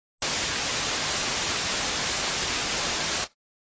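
A burst of steady static hiss, about three seconds long, that starts and cuts off suddenly.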